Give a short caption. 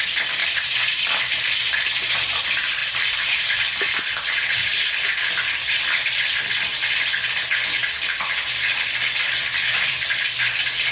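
Whole fish and garlic cloves sizzling in hot oil in a wok: a steady, dense hiss with scattered small crackles.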